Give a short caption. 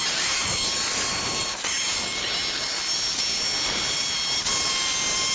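Corded jigsaw cutting a curve in plywood sheet: a steady loud buzz with a whine, stopping briefly a few times and starting up again.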